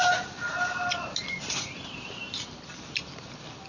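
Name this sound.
rooster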